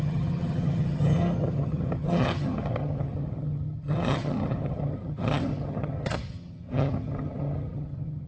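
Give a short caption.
Mercedes-Benz E55 AMG's 5.4-litre M113 V8 running through a resonator-delete exhaust, a little loud.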